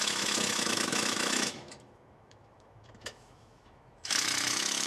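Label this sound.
impact driver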